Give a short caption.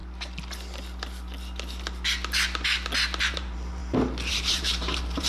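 3M 150-grit wet/dry sandpaper rubbed by hand over a wet, corroded aluminium Honda CBX clutch cover in quick back-and-forth strokes: the first, coarse stage of cleaning the cover up before polishing.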